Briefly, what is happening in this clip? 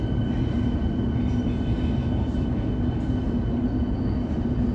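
Suburban electric train running between stations, heard from inside the carriage.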